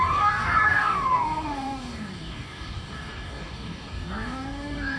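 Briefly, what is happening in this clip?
Male cats caterwauling in an aggressive standoff before a fight.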